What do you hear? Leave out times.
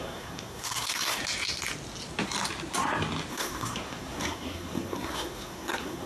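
Fresh cabbage leaves crackling as they are torn and bitten, with close-up crunchy chewing of a cabbage-and-pizza mouthful.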